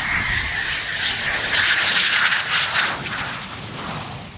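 Eurofighter Typhoon's twin EJ200 turbofans whining on landing approach with the gear down: a high whine that falls slowly in pitch as the jet passes, loudest about two to three seconds in, then fading.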